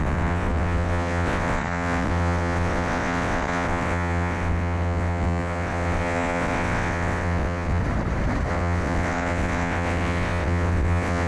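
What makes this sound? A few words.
waves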